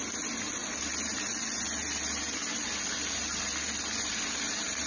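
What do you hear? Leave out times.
Diced pancetta sizzling in hot olive oil in a frying pan.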